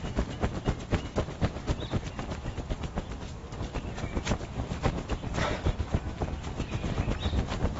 Friend fanning himself with his shirt: Flapping, fanning, wind, clothes flapping and male sigh. Recorded with a zoom H6 recorder/ microphone on stereo. Recorded in South Africa Centurion Southdowns estate. This was recorded for my college sound assignment. Many of my sounds involve nature.